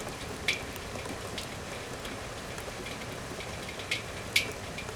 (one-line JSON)
{"title": "Asker, Norway, rain on metal", "date": "2013-08-12 15:15:00", "latitude": "59.87", "longitude": "10.50", "altitude": "26", "timezone": "Europe/Oslo"}